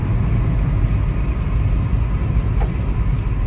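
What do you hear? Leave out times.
Steady low rumble of engine and tyre noise inside the cabin of a moving car driving on a rain-wet road.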